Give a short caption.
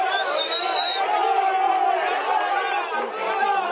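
Spectators chatting at a football match.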